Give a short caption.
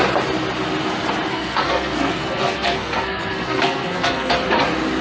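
A machine running with a steady hum, broken by a string of irregular sharp metallic clicks and clanks.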